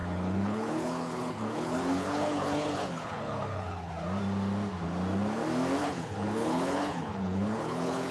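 BMW E36 drift car's engine revving up and down over and over, its pitch climbing and dropping about every two seconds as the car is slid around.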